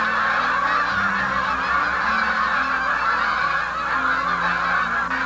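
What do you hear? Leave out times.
A large flock of Canada geese in flight, honking: many calls overlapping into a constant clamour.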